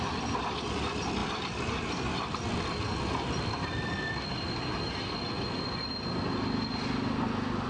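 Steam train hauled by GKB 671, an 1860-built locomotive, rolling slowly in as it arrives, with a steady rumble of running gear. A thin high squeal sounds from about three seconds in to about seven.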